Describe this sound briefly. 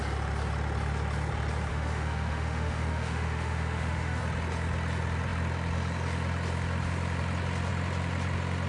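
Heavy truck engine running steadily at low revs: a deep, even drone with a faint higher whine that slowly rises in pitch.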